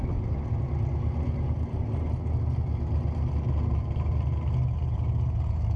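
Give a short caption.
Fuel-injected 5.0 V8 of a Fox-body Ford Mustang rumbling steadily at low speed, its exhaust heard close up.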